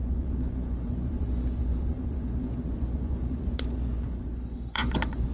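Small flush cutters snipping the protruding tip of the center conductor on an RG59 coax cable: a single sharp click about three and a half seconds in, then a few quick clicks and knocks a second later, over a steady low hum.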